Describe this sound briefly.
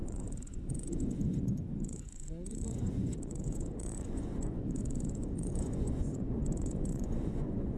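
Wind rushing over the camera microphone in flight under a paraglider, a steady low rush that rises and falls, with a thin high hiss coming and going.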